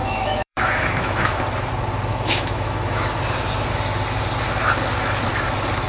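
Wooden spoon stirring thick risotto in a Dutch oven, faint soft scraping with a hiss that swells about three and a half seconds in, over a low steady hum.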